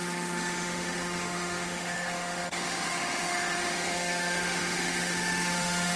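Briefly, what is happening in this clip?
Okuma Multus B400-W CNC lathe running under power: a loud, steady hum from its pumps, motors and cooling fans, with one strong low tone and a stack of higher tones above it.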